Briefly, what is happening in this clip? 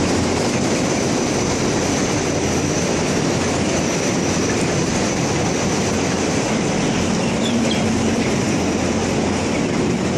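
Bank of large belt-driven exhaust fans in a tunnel-ventilated broiler house running steadily: a loud, even rush of moving air, with a faint high steady tone above it.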